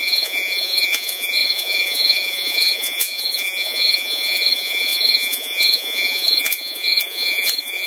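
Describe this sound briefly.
Insect chorus of crickets.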